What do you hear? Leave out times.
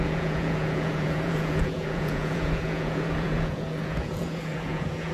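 Steady machine hum with a constant low tone, with a few faint snips of scissors cutting yarn.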